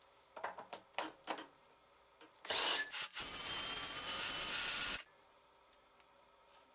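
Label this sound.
air blow gun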